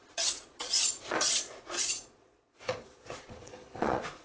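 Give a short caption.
Kitchen knives cutting bell peppers and cabbage on cutting boards.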